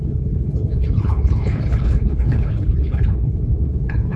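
Liquid poured from a pottery pitcher into a communion chalice: a splashing trickle lasting about two and a half seconds, then a few short ringing notes near the end.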